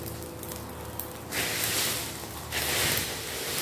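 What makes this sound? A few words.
fire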